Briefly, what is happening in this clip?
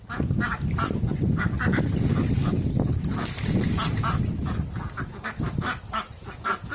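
A flock of Indian Runner ducks quacking, many short calls in quick runs, over stretches of low rumbling noise.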